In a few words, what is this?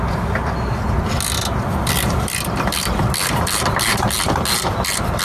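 ratchet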